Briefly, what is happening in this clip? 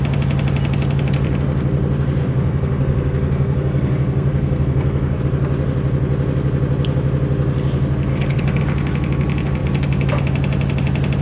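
A motor-driven spinning disc running at speed, with a steady low hum and a fast, continuous rattle.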